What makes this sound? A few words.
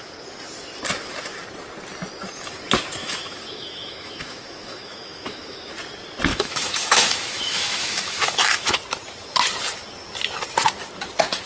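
knife chopping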